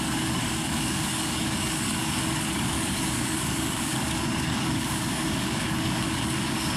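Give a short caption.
Claas Dominator 88 SL combine harvester running steadily while threshing rye: its engine and threshing machinery make a continuous heavy drone, with a steady high whine over it.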